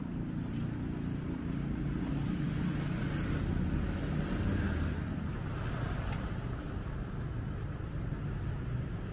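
Street traffic: a motor vehicle's engine gives a steady low rumble, swelling briefly about three and a half to five and a half seconds in as a vehicle passes.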